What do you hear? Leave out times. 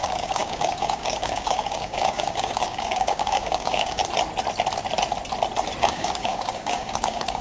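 Shod hooves of a column of Household Cavalry horses clip-clopping on the road at a slower pace, a dense continuous stream of hoofbeats from many horses.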